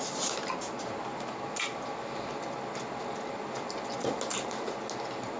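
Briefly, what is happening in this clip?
A person eating chilled ramen noodles.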